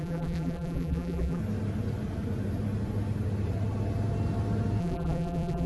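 Single-engine propeller airplane's engine and propeller running loud and steady during the takeoff roll, heard from inside the cabin as a deep continuous drone. It grows slightly louder toward the end.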